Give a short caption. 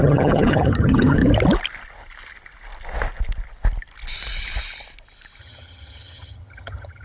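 Water heard underwater through an action camera's housing.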